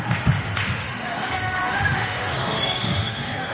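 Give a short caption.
A basketball bouncing on a hardwood gym floor during play, with a few sharp knocks.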